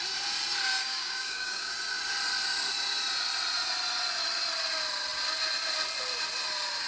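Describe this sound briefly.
Corded electric hand planer running steadily as it is pushed along a timber plank, shaving the wood. Its whine sinks slowly in pitch as it works along the board.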